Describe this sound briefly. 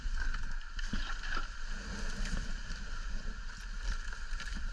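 Wind buffeting the microphone with a steady low rumble, over scattered knocks, scrapes and rustling of dry palm fronds and bark as a climber works up the trunk on a rope.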